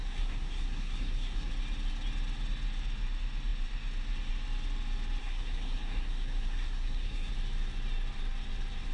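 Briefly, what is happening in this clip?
Deutz DX 4.70 tractor's air-cooled diesel engine running steadily while driving, heard loud from inside the cab.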